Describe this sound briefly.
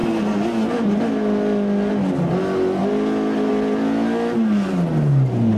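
Peugeot 106 rally car's four-cylinder engine heard from inside the cabin, running hard and repeatedly rising and falling in pitch as the car accelerates and slows.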